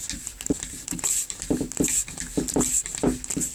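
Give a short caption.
M5 threaded insert nut being screwed into a wooden block with a screwdriver.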